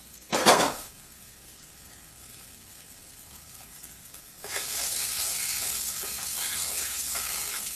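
Curry shrimp sauce simmering in a frying pan, a faint hiss broken by one brief loud knock about half a second in. About four seconds in, a wooden spoon starts stirring the sauce and a loud, steady sizzle takes over as it is pushed around the hot pan.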